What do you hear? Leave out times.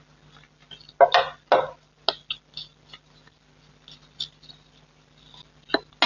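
Food and dishes handled at a table of glass bowls and plates: scattered sharp clinks and taps.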